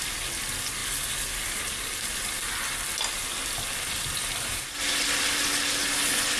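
Duck pieces and sliced onions sizzling steadily in oil in a frying pan; a steady low hum joins in about two-thirds of the way through.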